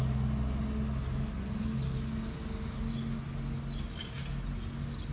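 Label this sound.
vehicle engine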